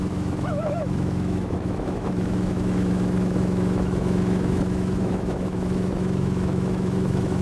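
Motorboat engine running steadily under way while towing a wakeboarder, an even hum that holds the same pitch throughout, over the rush of the boat's wake and wind on the microphone.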